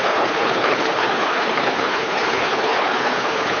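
Steady hiss of background noise with no speech, until a man's voice starts right at the end.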